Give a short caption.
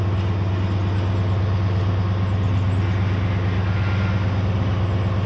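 Freightliner Class 70 diesel locomotive with its V16 engine running under power, a steady low drone that slowly grows louder as it approaches and passes, hauling a container freight train.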